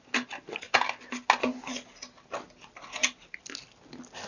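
Wooden fin scraping and clicking as it is forced into a very tight fin slot in a clear plastic rocket body tube: a run of short, irregular scrapes and clicks.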